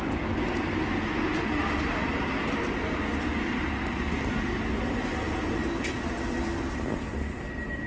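Light-rail car standing at the platform with its doors open, giving off a steady low rumble and hum. Near the end a high beep sounds and the door shuts with a thump.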